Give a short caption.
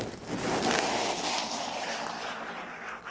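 Cotton pad rubbed and dabbed right against the microphone, making a close, scratchy rustling.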